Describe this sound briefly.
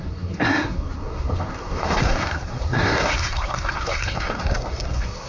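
River water trickling and sloshing around an angler wading in the current, with a steady low rumble.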